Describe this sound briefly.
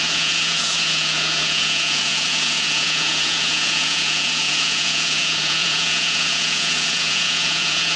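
Engine and propeller of an ultralight trike running steadily at cruise in flight, an unchanging drone mixed with rushing wind.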